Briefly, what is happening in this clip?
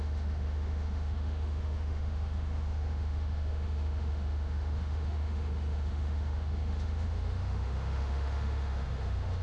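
Cessna 152's four-cylinder Lycoming engine and propeller running at low power, a steady low drone heard from inside the cockpit.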